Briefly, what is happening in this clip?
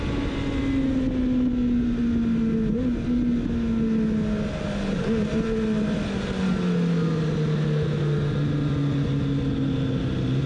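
Kawasaki ZX-7R's inline-four engine heard on board at speed, over a steady rush of wind noise.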